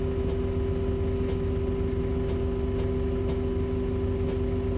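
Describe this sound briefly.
Cabin sound of a Volvo 7900A Hybrid city bus standing still: a steady electric hum and whine over a low rumble.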